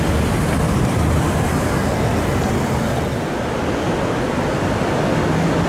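Tokyo Metro 7000 series electric train running, a steady rumbling, rushing noise; near the end a low steady hum comes in as a train draws into the station platform.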